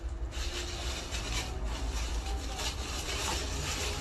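Plastic bag rustling and crinkling in irregular bursts as it is handled by hand to unwrap an item, over a steady low hum.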